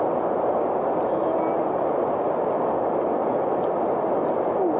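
Steady rush of shallow river water flowing past, heard close to the water.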